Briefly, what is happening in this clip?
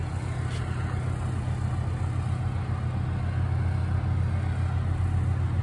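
Steady low engine hum from motor vehicles, unbroken throughout.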